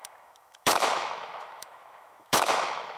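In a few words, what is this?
pistol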